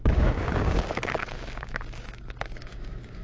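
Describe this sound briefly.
Blocks of gym chalk (magnesium carbonate) crunching and cracking as gloved hands crush them into crumbs and powder.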